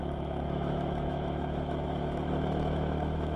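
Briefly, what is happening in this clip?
Vehicle engine running while driving on the road.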